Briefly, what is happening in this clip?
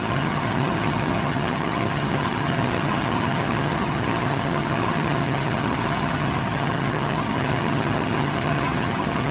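Heavy diesel truck engine idling steadily, a constant low hum with no change in speed.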